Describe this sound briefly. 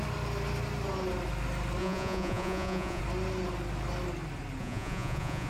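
Heavy diesel earthmoving machinery working, with a deep engine rumble throughout.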